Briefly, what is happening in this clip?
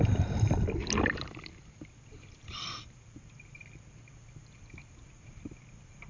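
Diver breathing through a regulator underwater: a short hiss on each inhale.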